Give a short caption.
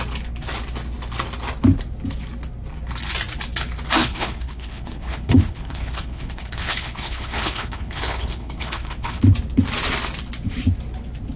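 Bowman's Best trading-card pack wrappers being torn open and crinkled in several separate bursts, with a few short, light knocks in between.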